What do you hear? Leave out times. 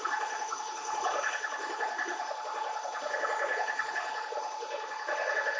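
Wide milling cutter roughing steel on a metal planer mill: a steady cutting noise with a constant tone running through it, over a rushing hiss.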